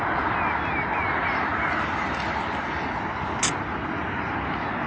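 Outdoor riverside field recording on a phone: a steady rushing noise with a few short, falling bird chirps between a half and two seconds in, and a single sharp click about three and a half seconds in.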